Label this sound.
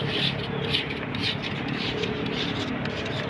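footsteps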